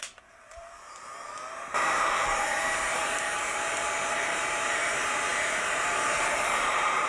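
Electric heat gun switched on: a click, then the fan spins up and, about one and a half seconds in, jumps to a loud steady rush of blowing air with a faint whine, used to shrink heat-shrink tubing over a wire.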